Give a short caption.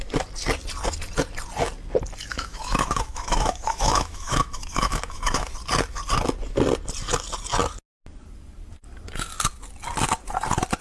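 Frozen ice being bitten and chewed close to the microphone: a dense, irregular run of sharp crunches and cracks.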